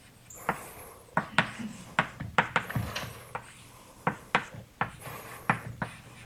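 Chalk on a blackboard, heard faintly: a dozen or so short, irregular taps and brief scratches as an equation is written out.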